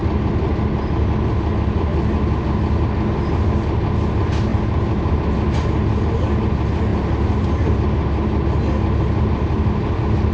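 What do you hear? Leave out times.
Cummins ISL9 inline-six diesel engine of a NABI 40-foot transit bus running steadily, with a few faint clicks.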